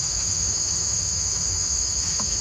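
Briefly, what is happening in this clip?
Steady, high-pitched chorus of insects, running unbroken, with a few faint scattered clicks and taps beneath it.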